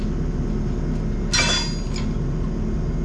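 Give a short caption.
Steady engine-like drone with a low hum, under scattered metal clinks and taps from hand work on an engine hanging from an engine lift's chain.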